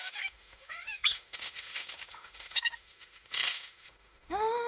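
Sped-up time-lapse audio of potato chips being poured from a crinkly bag into a bowl: a jumble of squeaky chirps and crinkles, with a sharp rising squeal about a second in and a held squeaky tone near the end.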